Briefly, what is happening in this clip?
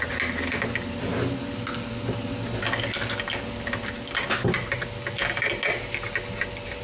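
Plastic Lego parts of a model garbage truck clicking and clattering as they are handled, with small toy bins tapped on a wooden table.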